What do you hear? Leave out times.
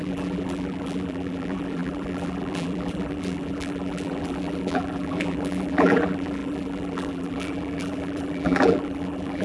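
Steady low hum with two held tones, under a few clicks and clattering knocks of probe clips and test leads being handled against a commutator's copper segments.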